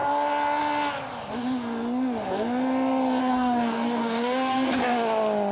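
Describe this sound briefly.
Citroën C2 R2 rally car's 1.6-litre four-cylinder engine at high revs on a gravel road, getting louder as it comes closer.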